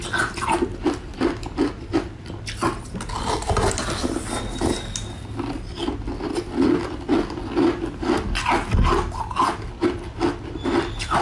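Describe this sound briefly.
Close-miked ASMR eating of a frozen red ice block: a few loud crunching bites among a steady run of sharp crunchy chewing clicks.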